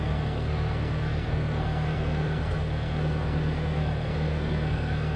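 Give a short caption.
1968 Ford 5000 tractor's four-cylinder engine idling steadily.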